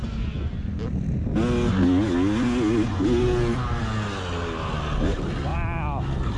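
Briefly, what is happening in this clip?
1999 Honda CR250R's 250 cc two-stroke single-cylinder engine under hard riding, revving up in repeated rising pulls and easing off in between, over wind noise on the helmet microphone.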